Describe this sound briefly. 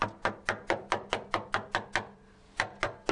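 Screwdriver tip rapidly tapping and jabbing the rusty steel floor pan of a Land Rover Discovery 2 footwell.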